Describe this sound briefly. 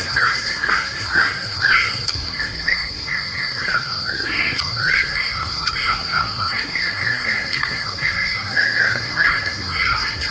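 Outdoor forest ambience: a steady high insect buzz with bouts of rapid, repeated chattering animal calls, and a few faint clicks.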